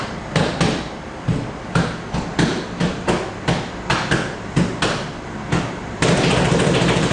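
A run of sharp thumps, about two a second and not quite even, then a dense burst of noise lasting about a second and a half near the end.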